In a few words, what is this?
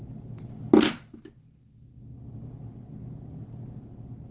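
scissors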